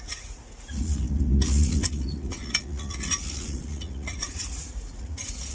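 Garden fork digging into soil and turning it over, its steel tines scraping and clicking against clods and grit. A low rumble sets in about half a second in and stays under the scrapes.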